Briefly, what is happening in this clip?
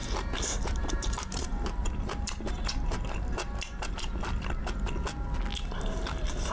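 Close-miked eating: biting and chewing spicy sauced enoki mushroom skewers, a dense run of sharp, crunchy, crackling mouth clicks.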